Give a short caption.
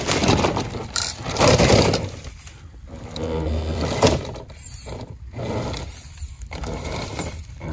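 Radio-controlled scale crawler trucks driving over rough trail.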